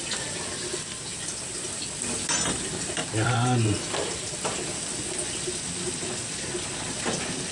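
Pancit canton noodles sizzling faintly in a hot pan, with small crackles throughout and one sharp click about two and a half seconds in.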